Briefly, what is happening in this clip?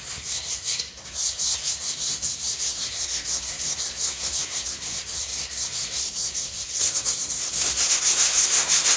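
Sanding sponge rubbed by hand in rapid back-and-forth strokes over the fiberglass underside of a 1976 Corvette hood. The strokes are loud for most of the first two-thirds.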